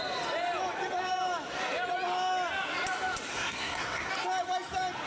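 Coaches and spectators yelling in a gymnasium during a wrestling bout, overlapping drawn-out shouts with no clear words. A handful of sharp smacks come about halfway through.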